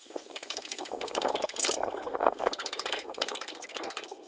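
A hand scraper or putty knife scraping in quick strokes over a plastered ceiling or wall, a fast rattling scrape that is loudest about two seconds in.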